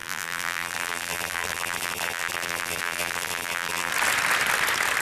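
Audience applauding: many hands clapping densely, building up over the first second and then holding steady.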